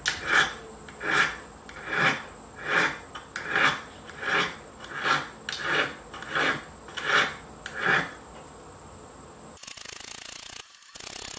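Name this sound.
file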